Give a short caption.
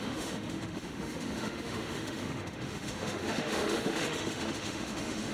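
Double-stack intermodal container train's well cars rolling past at close range: steel wheels running steadily over the rails.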